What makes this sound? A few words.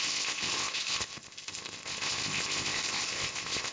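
plastic bag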